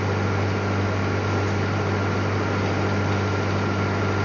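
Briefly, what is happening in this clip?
Thyristor-based medium-frequency induction melting furnace running under power.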